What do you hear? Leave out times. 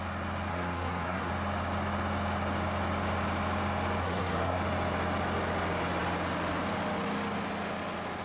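Large diesel farm tractor engine running steadily while pulling a tillage implement through the field, with a strong, steady low drone.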